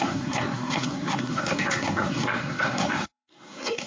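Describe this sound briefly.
A kitchen knife chopping lemongrass stalks on a round wooden chopping board.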